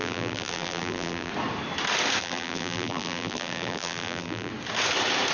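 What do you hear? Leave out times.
Timber shear walls and their jack-driven loading rig under racking load.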